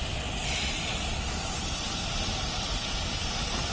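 Fountain jets spraying and splashing down onto a lake: a steady hiss, with a low rumble underneath.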